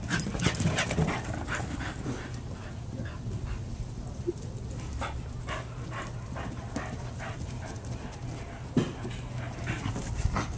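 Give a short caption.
A dog panting in short, irregular breaths.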